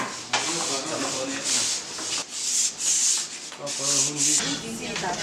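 Wooden pole scraping back and forth against a rough surface in repeated rasping strokes.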